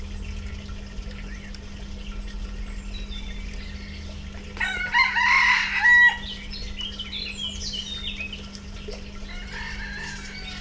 Botanischer Garten, Philosophenweg, Oldenburg - roosters, pidgeons, a water pump
Oldenburg, botanical garden, a place in the shadow behind the bird house, between a aquarium with an Axolotl and the birdhouse. Two roosters communicating.
(Sony PCM D50, Primo EM172)
Oldenburg, Germany